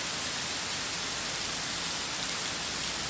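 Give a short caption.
Rainstorm: rain falling steadily as a dense, even hiss.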